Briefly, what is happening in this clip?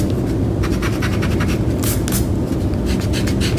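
Pencil drawing on paper: soft, continuous scratching of small strokes, with a few louder short strokes now and then.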